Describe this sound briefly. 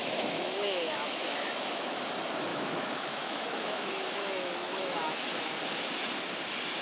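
Heavy ocean surf.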